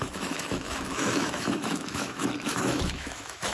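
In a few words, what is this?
paper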